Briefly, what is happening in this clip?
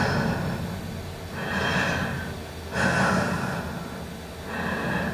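Loud, rhythmic human breathing.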